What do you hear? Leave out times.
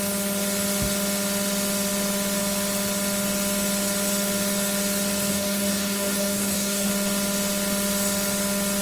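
Steady electrical hum from the webcam's audio: several fixed tones, the lowest and strongest the loudest, over a constant hiss.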